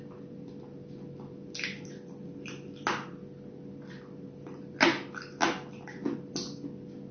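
Close-up mouth sounds of eating soft cream-covered cake: a handful of short, wet squishy smacks and chewing sounds, the loudest about five seconds in. A faint steady hum lies underneath.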